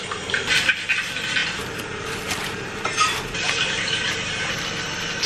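Plastic oven roasting bag crinkling and rustling as it is pulled open over a ceramic baking dish, with irregular sharp crackles and light clinks of the dish.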